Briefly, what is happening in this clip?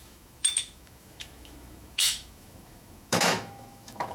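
Steel tools and parts being handled on a steel workbench.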